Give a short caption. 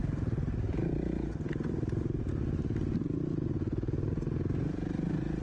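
Dirt bike engine running hard on a trail, revving up and falling back again and again as the throttle is worked, with a few sharp clicks along the way.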